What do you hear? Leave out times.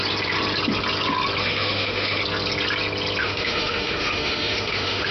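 Aquarium filter water trickling and dripping steadily into the tank, over a steady low hum, with a few faint clicks.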